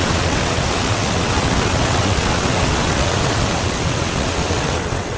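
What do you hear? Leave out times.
Steady roar of the water thundering down Victoria Falls, a dense rushing noise.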